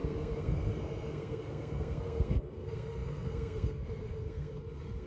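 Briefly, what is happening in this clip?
Class 60 diesel locomotive passing close by at the head of a freight train.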